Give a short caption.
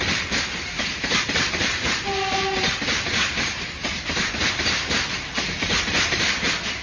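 Wheels of a freight train's BTFLN tank wagons clattering over rail joints in a steady clickety-clack as the train climbs a gradient.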